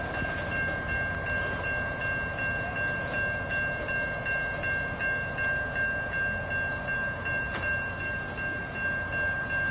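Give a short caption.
An FL9 diesel locomotive rumbles as it pulls away through a grade crossing. Over it, the crossing signal sounds steady ringing tones that hold the same pitch throughout.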